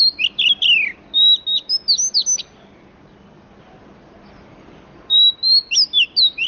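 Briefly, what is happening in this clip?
Oriental magpie-robin singing.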